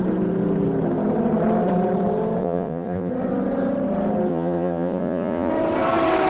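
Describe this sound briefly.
Superbike racing motorcycles running hard in a group, with several engine notes at once.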